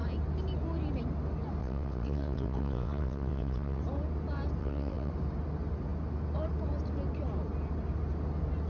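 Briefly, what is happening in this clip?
Loud, steady low drone of a moving vehicle heard from inside its cabin, with faint voices over it.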